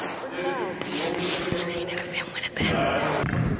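Indistinct voices and chatter in a large echoing gym, with a few sharp knocks scattered through; it grows louder near the end.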